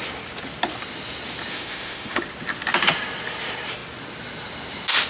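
Small parts and tools being handled on a chainsaw's plastic housing and a workbench: scattered light clicks and taps, then two sharp, louder clacks near the end.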